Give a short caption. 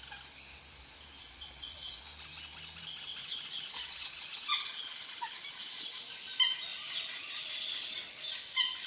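Steady high-pitched insect chorus.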